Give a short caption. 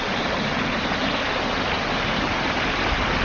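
Steady rushing outdoor noise, even throughout.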